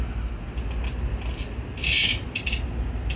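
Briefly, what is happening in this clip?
Scattered light clicks and rattles.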